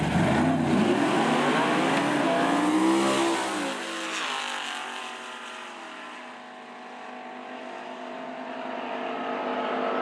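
Chevrolet Chevelle and Chevrolet Malibu drag cars launching and accelerating hard side by side, engines revving up in rising pitch with tyre squeal from one car spinning its tyres. About four seconds in the engine sound drops and fades as the cars run away down the quarter mile.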